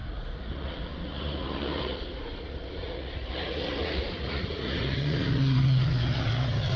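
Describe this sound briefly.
Agricultural spray plane's engine and propeller drone as it makes a low spraying pass and climbs overhead.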